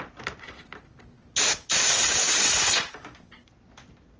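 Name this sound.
compressed air can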